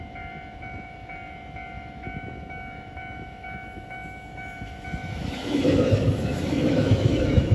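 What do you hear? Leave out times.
Level-crossing warning alarm ringing steadily over a low rumble.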